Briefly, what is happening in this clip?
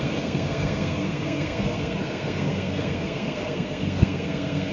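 Kubota rice combine harvester's engine running steadily.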